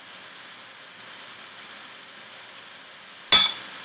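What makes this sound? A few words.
utensil clink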